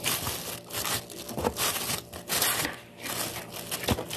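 Clear plastic food bag crinkling and rustling in irregular bursts as forks dig noodles out of it.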